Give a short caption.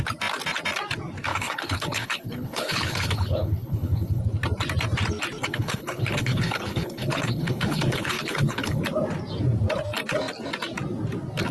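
Typing on a computer keyboard: quick runs of key clicks with short pauses between words as a sentence is typed.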